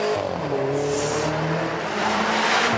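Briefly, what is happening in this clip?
BMW X6 engine revving hard as the SUV accelerates away.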